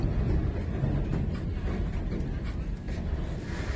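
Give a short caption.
Loaded open freight wagons rolling past close by: a steady low rumble of steel wheels on rail.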